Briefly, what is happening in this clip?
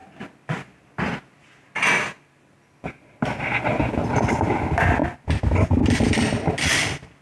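Metal tools being handled while a pipe vise and a ratchet pipe threader are set up for threading metal conduit: a string of separate knocks and clanks.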